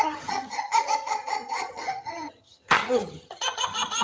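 Laughter in quick, even pulses for about two and a half seconds, then a sharp click just before three seconds, then a baby laughing in higher-pitched bursts near the end.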